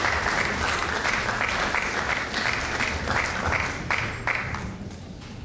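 Audience applauding, the clapping thinning out and dying away near the end.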